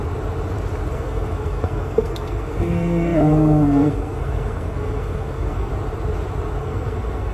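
Steady electric hum from a portable induction cooker under a low, even noise of the broth heating in the wok. A brief hummed voice sound comes about two and a half seconds in.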